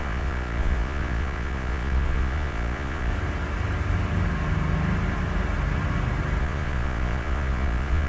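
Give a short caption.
Steady low rumble with a constant hum, unchanging throughout.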